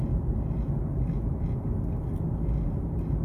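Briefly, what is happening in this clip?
Steady low road rumble inside a moving car's cabin: tyre and engine noise at cruising speed.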